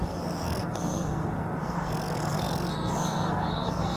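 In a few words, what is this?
bird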